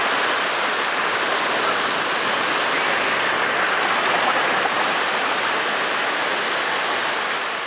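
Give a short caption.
Sea surf washing onto a sandy beach.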